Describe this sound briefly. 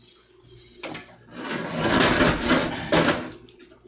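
A utensil scraping and clinking against dishes and jars as browned ground pork sausage is scooped into quart canning jars. The sounds come in irregular bursts, with a few sharp knocks.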